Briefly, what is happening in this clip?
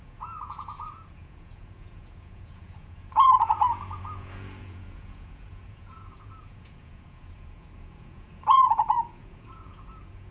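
Zebra dove (perkutut) singing.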